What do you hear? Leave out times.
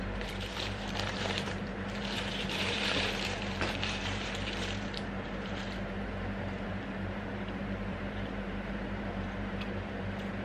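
Paper shawarma wrapper crinkling and rustling as it is unwrapped and handled, over a steady low hum.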